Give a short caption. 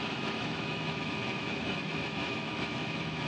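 Cabin noise of a Yak-42D airliner in flight after takeoff: its three rear-mounted Lotarev D-36 turbofans running at power, a steady rush of engine and air noise with several steady whining tones over it.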